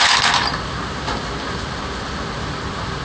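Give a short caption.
Hands folding a woven cotton towel's hem and handling plastic sewing clips.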